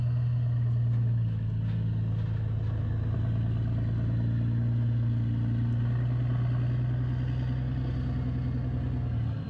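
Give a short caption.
Straight-piped Kenworth semi's diesel engine running steadily as it slowly pulls a loaded lowboy trailer, with a few knocks and clunks from the rig as it rolls over the bumpy dirt lane.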